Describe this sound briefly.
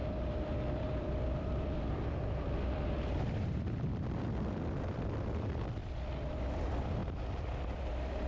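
Helicopter in flight, heard from inside its open-door cabin: the rotor and turbine engine run with a steady, heavy roar and a whine that fades in and out, over rushing air from the open door.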